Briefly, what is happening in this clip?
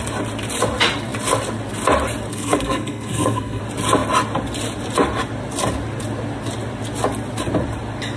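Knife chopping iceberg lettuce on a plastic cutting board: irregular sharp knocks of the blade hitting the board, some much louder than others, with the soft crunch of the leaves.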